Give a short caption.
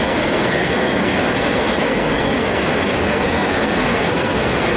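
Coal hopper cars of a CSX freight train rolling past at speed: a steady rumble and clatter of wheels on rail.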